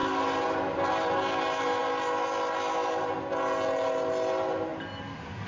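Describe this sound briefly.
CSX freight locomotive's multi-chime air horn sounding the grade-crossing signal as the train approaches: two long blasts, a short one.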